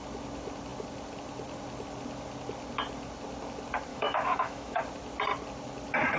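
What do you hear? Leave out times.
Stainless steel saucepan and metal spoon clinking and knocking.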